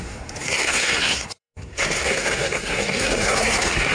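Scraping and crunching of a shoe sole and bicycle tyres skidding over gritty asphalt as a speedway bike rider brakes with her foot. Speedway bikes have no brakes. The sound cuts out briefly about one and a half seconds in, then comes back louder and steady.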